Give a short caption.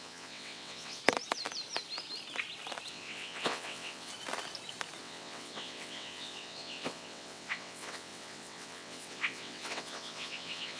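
Spring rain falling on a forest pond: scattered heavy drops tap sharply and irregularly over a soft steady patter. Birds sing throughout.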